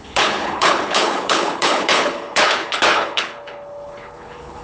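A hammer beating on metal, about nine quick blows in three seconds, nudging a heavy air compressor unit into place on its steel mounting frame. A faint metallic ring hangs on for a second or so after the last blow.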